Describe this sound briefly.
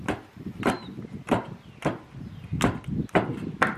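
A wooden-handled hand tool chopping at the ground under the container's edge.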